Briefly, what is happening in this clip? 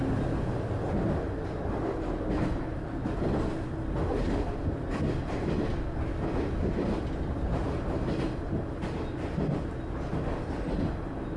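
Onboard running sound of a JR East KiHa 110 series diesel railcar, its DMF14HZA diesel engine and its wheels clicking over rail joints.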